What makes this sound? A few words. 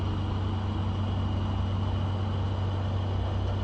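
truck engine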